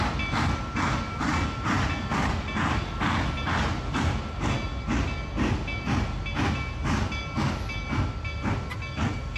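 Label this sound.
steam locomotive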